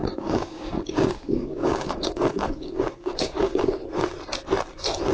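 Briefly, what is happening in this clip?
Close-miked biting and chewing of a soft cake slice: a continuous run of small sharp crunching clicks from the mouth, a bite starting it off.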